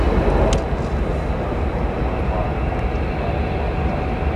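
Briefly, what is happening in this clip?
Freight train rolling past close by: a steady rumble and clatter of coal cars' steel wheels over the rails and switches, with diesel locomotives.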